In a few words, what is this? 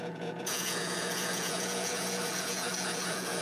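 sharpening hone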